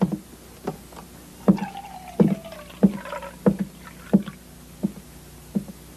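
Steady, evenly paced footsteps, about one and a half a second. In the middle, for about two seconds, coffee pours from a pot into an enamel mug with a gurgle that slides down in pitch.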